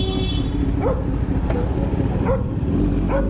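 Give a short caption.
A dog barking repeatedly at a motorcycle as it pulls away.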